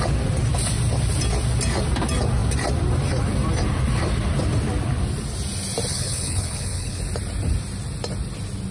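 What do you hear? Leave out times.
A spatula stirring and tossing noodles in a hot pan, with sizzling and frequent sharp clicks of metal on the pan over a low steady rumble.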